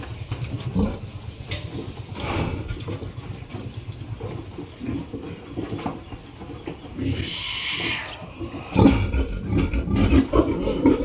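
Large White sow grunting in short bursts, more often in the last few seconds, while it is injected in the neck in a steel crate. A breathy hiss comes about seven and a half seconds in, and there are scattered knocks.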